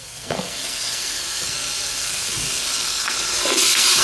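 Chopped meats and sausage sizzling as they fry in a large covered pot. The lid is lifted off, and the sizzle gets louder and brighter near the end as steam escapes.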